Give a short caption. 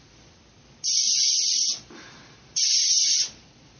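Airbrush spraying paint in short hissing bursts, about ten in all, with quiet gaps between them.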